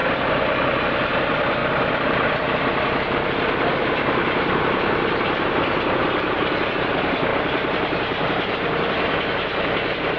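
Tractor engine running steadily while a Welger WSA 350 baler works alongside, its pick-up taking in a windrow of hay. Together they make one loud, continuous machinery noise.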